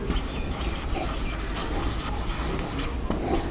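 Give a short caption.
Marker pen writing on a whiteboard: faint scratching strokes as a word is written out letter by letter, over a steady low hum.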